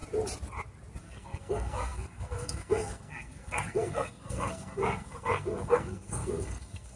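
A dog vocalizing in short, repeated barks and yips, coming thickest about three and a half to five and a half seconds in.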